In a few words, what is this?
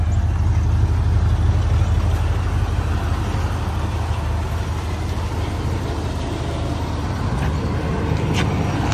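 truck engine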